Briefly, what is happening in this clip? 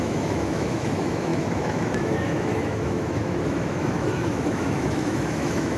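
Kiddie ride train rolling around its circular track: a steady, even rumble.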